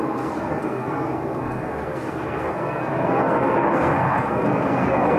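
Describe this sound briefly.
Airplane flying over.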